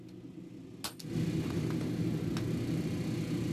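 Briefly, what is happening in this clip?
Hammer blows on hot steel at the anvil while the gear is forged into a meat cleaver blade.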